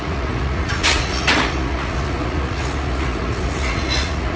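Steady low rumble of a busy commercial galley kitchen, with sharp clinks of dishware on the steel counter about a second in and again half a second later.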